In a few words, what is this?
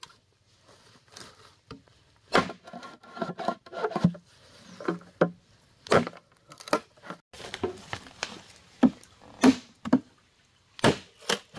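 chopping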